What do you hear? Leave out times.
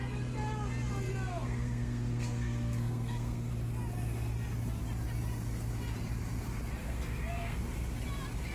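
Boat engine running with a steady low drone beneath many people's voices shouting and chattering across the water.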